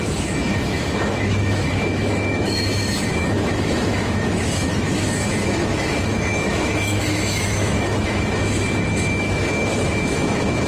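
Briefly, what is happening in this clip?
Freight train cars rolling past: a steady rumble of steel wheels on the rails, with a thin, high-pitched wheel squeal held over it.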